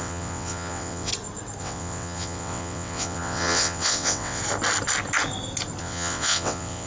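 Close-miked eating of a cooked shrimp: a few small clicks of shell being peeled, then, from about three and a half seconds in, a run of loud wet smacks, sucks and crunches as the shrimp is bitten and chewed.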